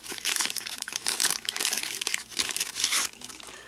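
Paper wax-pack wrapper of a 1988 Fleer baseball card pack crinkling and tearing as it is peeled open by hand, in a string of short rustles that die down near the end.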